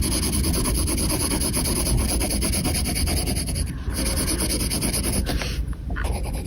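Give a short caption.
Graphite pencil shading on sketchbook paper.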